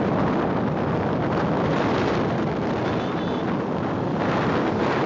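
Heavy wind buffeting the microphone of a camera carried along a road, a steady loud rush with a low rumble underneath from the moving vehicle.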